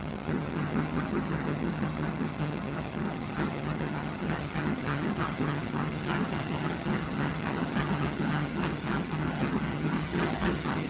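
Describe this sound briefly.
Steam locomotive working hard on a climb.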